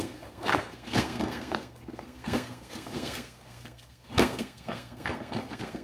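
A Gregory duffel bag's shiny coated nylon rustling and crinkling as it is shaken out and handled, in a series of sharp swishes, the loudest about four and a half seconds in.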